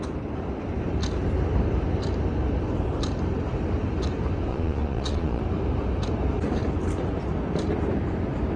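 A clock ticking evenly about once a second over a steady low hum.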